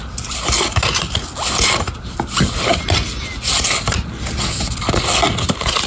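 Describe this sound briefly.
Cardboard trading cards (1992-93 Upper Deck hockey cards) sliding and rubbing against each other as a stack is thumbed through one card at a time, in faint, irregular swishes and scrapes.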